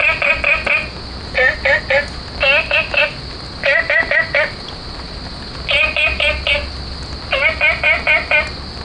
綠屋民宿, 桃米里 Taiwan - Frogs sound
Frogs sound, Small ecological pool, Rainy Day
Puli Township, Nantou County, Taiwan, 27 August, 06:39